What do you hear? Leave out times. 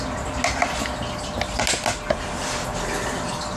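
A dozen or so short, sharp clicks and taps at irregular intervals, some in quick pairs or clusters, over a faint steady room hiss.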